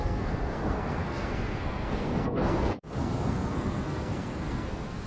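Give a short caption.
Ocean surf washing up and over the sand in a steady hiss, with heavy wind buffeting on the microphone.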